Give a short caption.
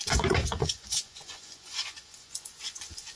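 Hand work on a small scrap electrical transformer as its copper winding is being stripped off: scattered sharp clicks of metal and wire.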